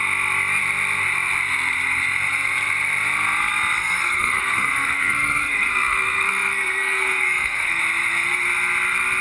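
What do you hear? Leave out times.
Motorcycle engine under way, its pitch rising and falling with the throttle through bends, with two abrupt shifts in pitch where gears change, under heavy wind rush on the microphone.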